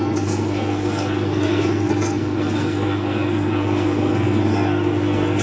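A steady low hum throughout, with faint irregular soft squishing and crackling from a bare hand kneading mashed potato and spices in a steel bowl.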